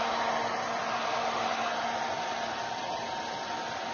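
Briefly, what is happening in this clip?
Hair dryer blowing steadily, its motor giving a few steady tones under the rush of air.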